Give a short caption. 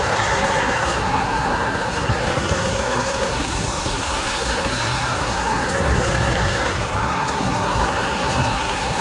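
Radio-controlled cars driving, their motors whining in pitches that rise and fall with the throttle, over a steady rough noise.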